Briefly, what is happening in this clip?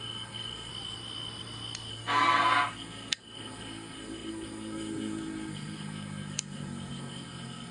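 Crickets chirping in a steady, high, fast-pulsing trill.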